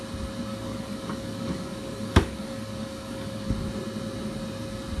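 The steel lid of a wood-gasifier fuel hopper is set down with one sharp metal clank about two seconds in, followed by a softer knock, over a steady low hum.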